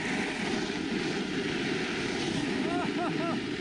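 Steady rush of wind on the microphone mixed with a snowboard sliding over groomed snow while riding, with a short laugh near the end.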